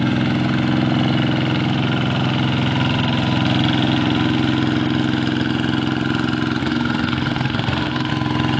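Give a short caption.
Two-wheel hand tractor's single-cylinder diesel engine running steadily under load as it drags a levelling board through paddy mud.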